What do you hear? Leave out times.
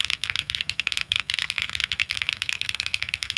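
Continuous fast typing on a Matrix 6XV 3.0 Corsa mechanical keyboard with lubed Geonworks Black switches, an aluminium plate, GMK keycaps and no foam.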